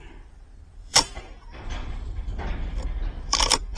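A single shot from a .22 BSA Super10 air rifle about a second in, the loudest sound here. A few sharp clicks follow near the end.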